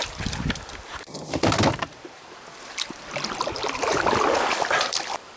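Handling noise on the camera: knocks, bumps and rubbing close to the microphone as a hand takes hold of it, then a couple of seconds of louder rustling noise that cuts off suddenly.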